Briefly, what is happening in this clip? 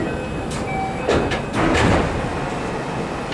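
Several knocks and clunks.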